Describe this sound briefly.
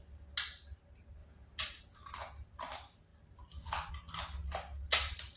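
Close-up mouth sounds of eating boiled crawfish.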